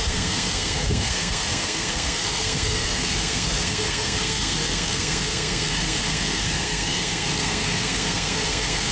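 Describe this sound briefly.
Southern Railway Battle of Britain class steam locomotive 34067 'Tangmere' giving off a steady hiss of escaping steam, with no exhaust beats.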